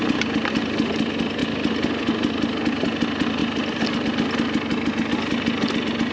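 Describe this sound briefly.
Dirt bike engine running under changing throttle.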